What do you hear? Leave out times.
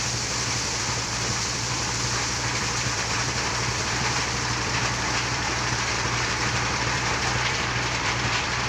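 Motorised corn sheller running steadily, driven by belt from a small stationary engine: a steady engine hum under a continuous dense rattle of corn cobs being threshed and kernels spraying out.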